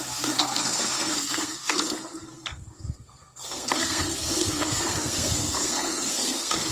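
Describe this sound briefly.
Jets of milk squirting from a water buffalo's teats into a steel bucket during hand-milking.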